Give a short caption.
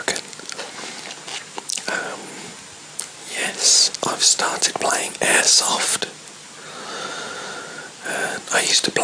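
A man whispering in short phrases with brief pauses between them.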